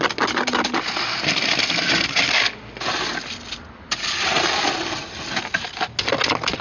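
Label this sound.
pouring concrete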